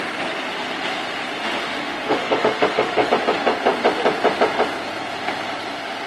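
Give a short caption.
Diesel engine of a tipper truck running as it creeps along, with a chip spreader on its tailgate laying stone chippings onto fresh bitumen during chip sealing.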